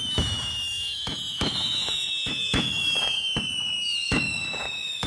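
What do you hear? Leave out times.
Whistling fireworks going off in a steady run.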